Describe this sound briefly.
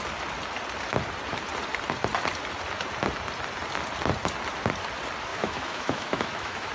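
Steady rain falling, with frequent sharp, irregular taps of drops striking close by.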